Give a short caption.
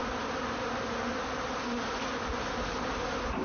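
A honey bee swarm buzzing steadily, with many bees flying around their clustered swarm. A few soft knocks sound over the hum.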